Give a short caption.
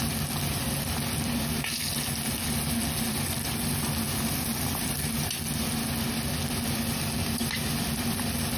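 Battered prawns deep-frying in hot oil, a steady sizzle over a steady low hum, with a few sharp clicks scattered through.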